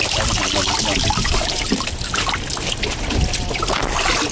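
Water trickling and dripping off a wet fishing net and a basket of freshly caught fish as they are handled, with many small irregular ticks and taps.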